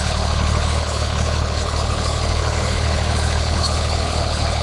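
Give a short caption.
Fiat 480 tractor's three-cylinder diesel engine running steadily under load, pulling a cultivator through the soil.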